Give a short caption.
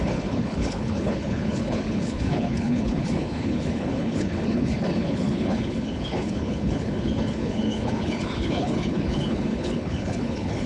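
Coaches of an arriving Indian express passenger train rolling past a platform.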